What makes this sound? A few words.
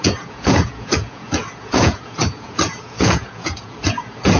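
rooster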